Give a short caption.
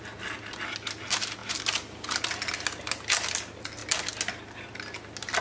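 Pizza cutter wheel rolling through a baked mozzarella and almond-flour pizza crust and over parchment paper: a rapid, irregular run of clicks and crackles.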